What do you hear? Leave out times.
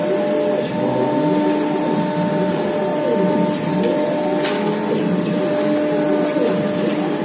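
A 1325 CNC router's 5.5 kW spindle runs with a steady whine as its bit engraves into a white board.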